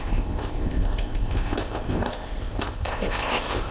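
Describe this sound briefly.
Close-miked eating: a crumbly cream-filled pastry bun being bitten and chewed, with many short crunches and crackles over a low steady hum.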